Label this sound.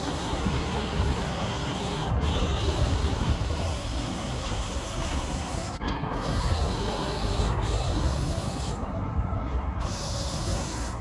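spray can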